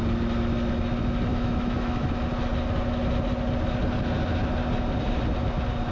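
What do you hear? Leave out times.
Motorcycle at road speed heard from the bike itself: heavy wind rush over the microphone with the steady drone of the Yamaha Tracer 9 GT+'s three-cylinder engine.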